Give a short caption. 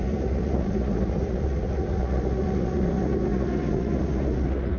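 Steady noise of an e-bike being ridden: wind rushing over the microphone, with a faint steady hum underneath.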